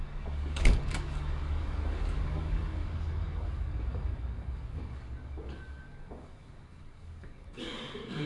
berlin, kurfürstenstraße, inside cafe einstein
soundscape of the interior of the cafe einstein in the early afternoon
soundmap d: social ambiences/ listen to the people - in & outdoor nearfield recordings
19 May 2009, 10:07